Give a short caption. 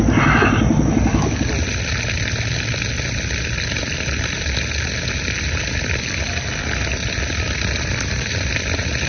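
Steady outdoor garden ambience.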